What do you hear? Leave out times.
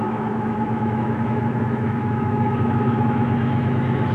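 A CP double-stack freight train led by GE AC4400CW and ES44AC diesel locomotives passes with a steady, loud diesel drone.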